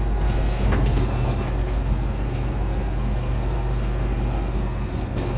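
Ship's diesel engines running with a steady low rumble.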